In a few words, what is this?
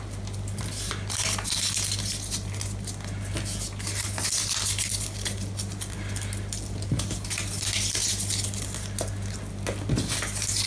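paper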